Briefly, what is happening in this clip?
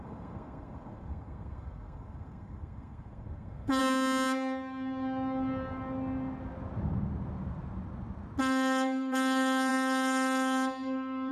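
Zöllner Makrofon M75F260 260 Hz air horn sounding on compressed air at about 10 atmospheres.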